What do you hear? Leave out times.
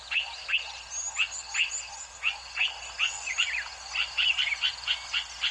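A dense chorus of frogs calling in short, rapidly repeated notes.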